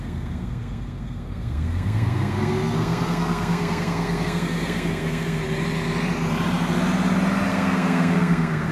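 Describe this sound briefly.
Suzuki Vitara's engine revving hard in several short bursts.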